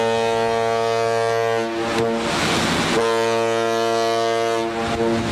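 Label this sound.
ship horn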